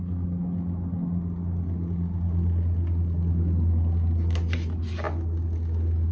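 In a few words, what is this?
vinyl wrap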